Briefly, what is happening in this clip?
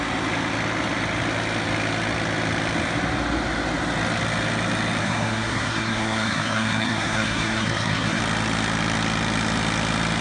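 TAFE 45 DI 4x4 tractor's three-cylinder diesel engine running steadily under load as it works through a flooded paddy field and climbs onto a bank.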